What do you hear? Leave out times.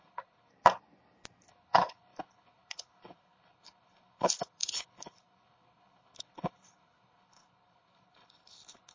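Steel kitchen knife clicking and scraping against the metal heat spreader of a Pentium 4 processor as the lid is pried off.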